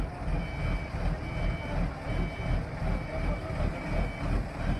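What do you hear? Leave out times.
A 10-ton diesel forklift's reversing alarm beeping steadily in two alternating pitches, over the low rumble of its running diesel engine.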